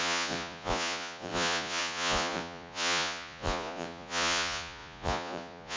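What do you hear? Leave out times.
Aerial fireworks barrage.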